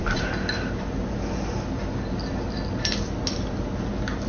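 Two light metallic clinks with a brief high ring, about three seconds in and a bit under half a second apart, from a Shih Tzu eating dry kibble out of a stainless steel bowl.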